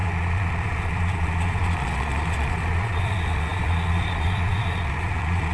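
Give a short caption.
JCB JS81 tracked excavator's diesel engine running steadily under load as the machine hauls itself up onto a lorry bed, with a high steady whine over the engine note.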